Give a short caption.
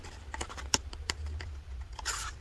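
Pages of a paperbound album photo book being handled and turned: soft paper rustling and scraping in a few short swells, with light clicks.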